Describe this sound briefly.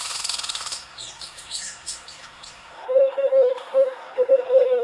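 A string of chirping animal calls.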